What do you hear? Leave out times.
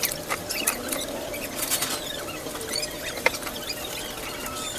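A cloth being rubbed over a wet motorcycle's bodywork, giving a scatter of quick little squeaks and rubbing ticks.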